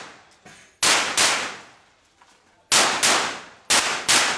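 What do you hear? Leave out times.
Glock 17 Open-division 9mm pistol firing rapid strings of shots, each crack ringing out briefly.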